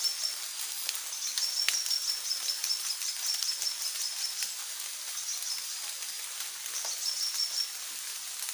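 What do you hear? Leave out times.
Tropical forest ambience.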